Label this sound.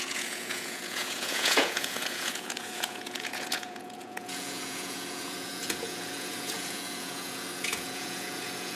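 faucet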